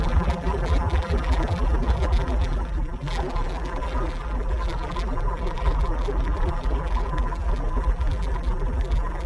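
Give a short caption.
Wind rushing over the camera's microphone with the steady scrape of skis gliding over groomed snow on a downhill run, a heavy low rumble underneath.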